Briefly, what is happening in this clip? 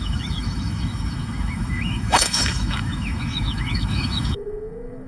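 A driver's clubhead striking a golf ball off a tee.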